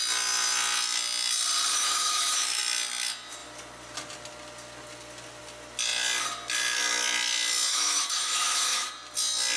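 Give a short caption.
Small wet tile saw running, its diamond blade grinding into a ceramic tile as the tile is fed against it to cut a curve. The grinding comes in three long bouts, with quieter stretches of the motor's steady hum in between.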